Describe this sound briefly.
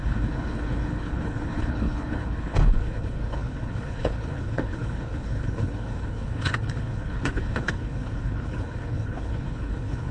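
Car engine idling steadily in stopped traffic, heard as a low rumble inside the cabin.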